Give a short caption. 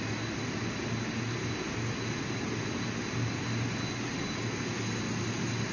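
Rubber hose production line machinery running: a loud, steady mechanical rushing noise with a faint, thin high whine held throughout.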